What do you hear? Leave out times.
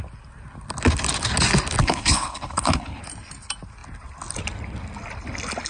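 Kayak paddling on a lake: paddle blades dipping and water splashing and dripping close by.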